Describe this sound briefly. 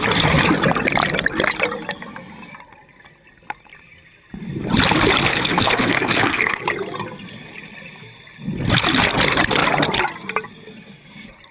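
Scuba regulator heard underwater.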